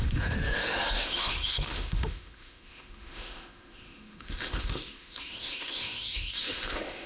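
Birds chirping in short repeated calls, with a low rumble of handling noise and a few sharp knocks in the first couple of seconds.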